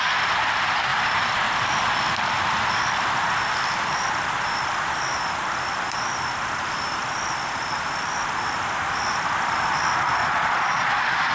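Insects chirping in a high, pulsing trill, about two pulses a second, over a steady hiss that swells near the end.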